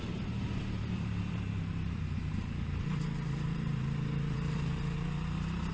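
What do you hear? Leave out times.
A Yamaha naked motorcycle's engine running on the move.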